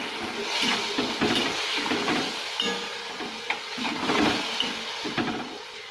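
Tomato puree, peas and spiced onion sizzling in a steel kadhai while a spatula stirs and scrapes through it in repeated strokes, with a few sharp clicks of the spatula against the pan.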